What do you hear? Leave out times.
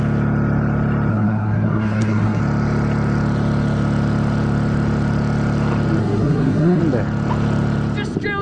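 An engine running steadily, a loud, even drone with a low hum that holds unchanged throughout.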